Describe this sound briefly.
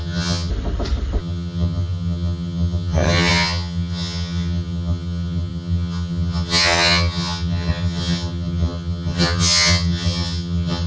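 A man's forceful exhalations under effort.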